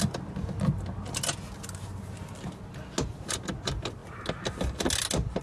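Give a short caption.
Scattered sharp metallic clicks and clinks of a T-handle socket wrench tightening the glovebox hinge bolts.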